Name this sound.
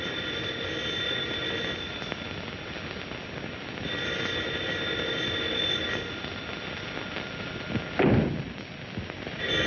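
telephone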